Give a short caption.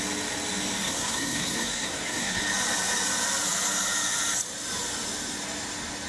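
Bandsaw running and cutting curved fish shapes out of a softwood board, a steady machine hum with the cutting noise wavering as the wood is fed through the blade.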